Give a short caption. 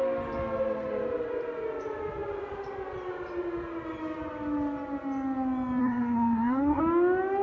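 Outdoor storm warning sirens sounding together: a newly installed Federal Signal Thunderbolt and the other town sirens wail at different pitches.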